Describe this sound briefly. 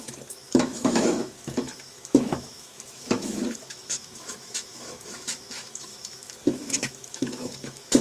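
Wooden spoon stirring and beating thick, paste-like haleem in a metal pot.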